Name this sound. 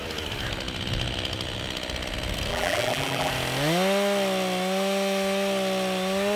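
chainsaw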